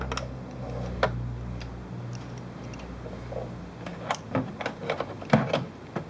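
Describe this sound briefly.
Scattered clicks, knocks and rattles of hard plastic and metal equipment being handled.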